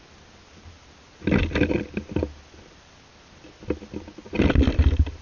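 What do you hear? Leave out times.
Fluttering wingbeats of birds, a white dove among them, landing on and taking off from the bird table close to the microphone. They come in several loud bursts with a deep rumble.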